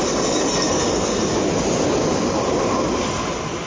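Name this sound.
train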